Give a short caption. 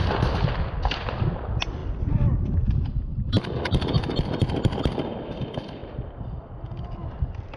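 Small-arms gunfire: scattered single shots and short automatic bursts at irregular intervals.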